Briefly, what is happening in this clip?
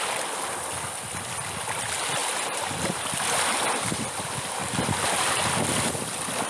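Sea waves washing in, swelling louder and easing off in slow surges.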